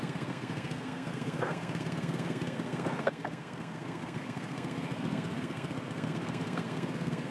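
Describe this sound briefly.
Motorbike engines idling in stopped traffic, a steady low hum.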